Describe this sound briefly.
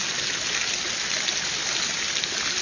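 Shallow water trickling steadily over stones and plants, with a few small splashes and ticks as boots wade and hands pick greens in it.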